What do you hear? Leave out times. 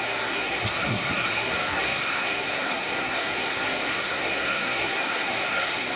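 Nishitetsu 3000 series electric train standing still, its onboard equipment giving a steady drone with a faint high steady whine.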